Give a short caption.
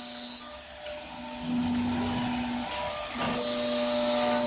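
Three-head CNC oval tenoning machine running.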